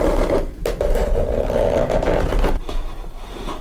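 A scissor blade dragged along the taped seam of a cardboard box, slitting the packing tape: a steady dragging noise with one short click a little under a second in, dying away about three seconds in.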